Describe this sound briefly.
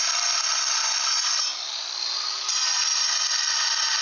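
Large angle grinder cutting into a stone block.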